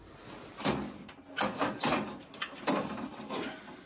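Loose glass panels being worked out of an antique light fixture's metal frame: several short scrapes and sliding rubs of glass on metal, with a couple of light clinks.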